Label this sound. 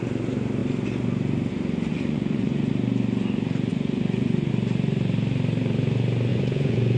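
vehicle engine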